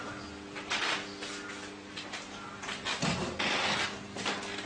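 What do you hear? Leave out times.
Scattered scuffs, clicks and light knocks of a cat and an African grey parrot moving about on the top of a wooden wardrobe.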